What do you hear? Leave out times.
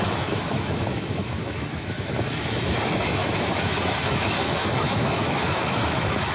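Surf breaking and washing up a sandy beach, under steady wind buffeting the microphone.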